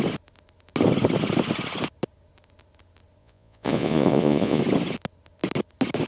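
Bursts of rushing noise about a second long on a Robinson R22 helicopter's intercom, several times, each switching on and cutting off abruptly as the voice-activated mic gate opens and closes. A faint steady hum fills the gaps between bursts.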